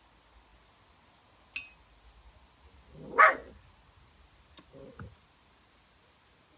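Puppy barking: one sharp bark about halfway through, then a softer, lower one about two seconds later.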